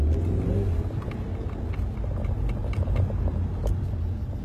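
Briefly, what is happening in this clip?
Steady low rumble of a moving car heard inside the cabin, with indistinct voices over it.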